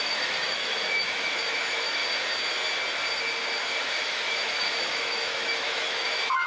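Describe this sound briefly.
Upright vacuum cleaner running with a steady whirring hiss.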